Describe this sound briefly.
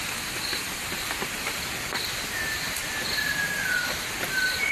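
Malabar whistling thrush singing.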